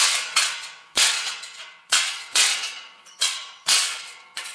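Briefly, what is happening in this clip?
A mallet striking the bent sheet-metal blades of a garden windmill wheel to straighten them.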